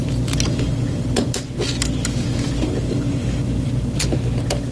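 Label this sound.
Lego bricks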